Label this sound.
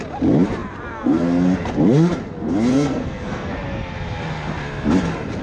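motorcycle engine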